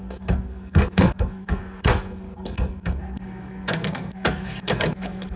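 Irregular soft slaps and taps of hands patting out gordita dough and laying the raw rounds onto a metal griddle, with a quick run of taps a little after the middle, over a low steady hum.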